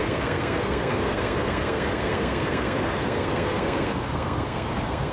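Fast-flowing river rushing steadily. About three-quarters of the way through, the high hiss drops off suddenly and the sound becomes a little softer.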